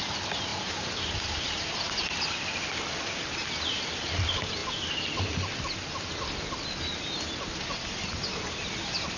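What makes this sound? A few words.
hornbill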